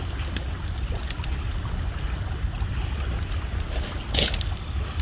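Driftwood beach bonfire crackling, with scattered sharp pops, the loudest about halfway through, over a steady low rumble.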